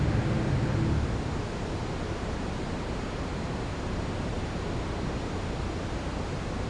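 Steady hiss-like background noise, with a low rumble that fades out about one and a half seconds in.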